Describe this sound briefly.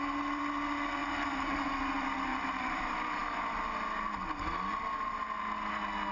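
Sportbike engine heard from a camera mounted on the bike, its pitch rising and falling with throttle and speed through the corners.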